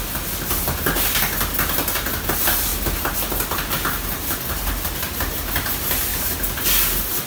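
Fingers rubbing and scratching through a man's hair and over his scalp during a head massage: a dense, uneven stream of small crackles and rustles.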